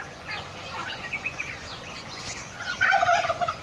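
Farmyard poultry calling: scattered short calls, then a louder, rapid rattling call about three seconds in that lasts around half a second.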